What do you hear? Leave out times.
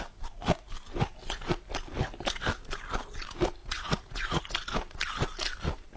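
A person biting and chewing soft, snow-like frozen ice close to a clip-on microphone: a continuous, dense run of crisp crunches.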